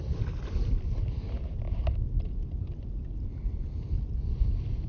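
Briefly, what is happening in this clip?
Wind buffeting the microphone, a steady low rumble with a few faint clicks over it.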